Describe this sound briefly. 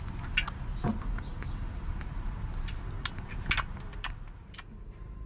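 Baby macaque lapping milk from a metal tray: irregular wet clicks and slurps over a steady low rumble.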